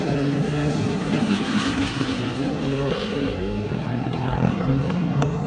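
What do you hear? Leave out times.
A pack of GT endurance race cars passing at speed one after another, several engines overlapping at high revs. Each engine note rises and falls as its car goes by.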